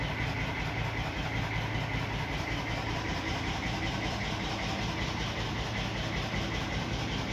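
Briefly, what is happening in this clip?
An engine running steadily at idle: an even low hum with a faint high steady whine above it.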